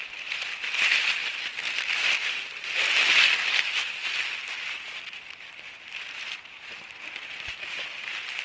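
Close rustling and crackling of grass and dry pine-needle litter being pushed aside by a hand right by the microphone, loudest about two and a half seconds in.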